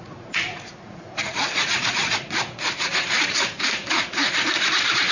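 A plastic-rimmed wire-mesh sieve being shaken and tapped to sift cocoa powder onto cake batter: a fast run of short scratchy taps starting about a second in, after a single click.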